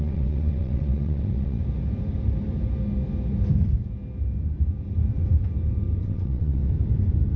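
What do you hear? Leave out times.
Inside the cabin of an Embraer E175 on landing: steady rumble of its two GE CF34-8E turbofans and the airflow, with a fan whine slowly falling in pitch as the engines are throttled back.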